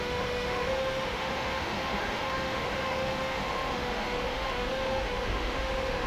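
Iveco 72C17 refrigerated truck running, a steady mechanical hum with a constant tone on top.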